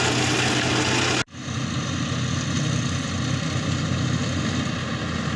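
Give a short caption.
John Deere tractor engine running under load, driving a rear-mounted PTO flail shredder that chews up olive prunings into mulch.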